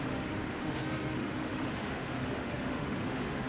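Steady background din of a busy warehouse store: a constant low hum under an even wash of noise, with one brief click about half a second in.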